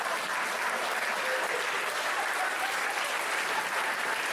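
Audience applauding a punchline, dense and steady clapping throughout.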